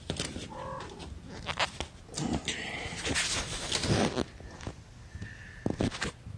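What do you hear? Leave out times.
Cat fur brushing and rubbing against the phone's microphone as the mother cat presses close.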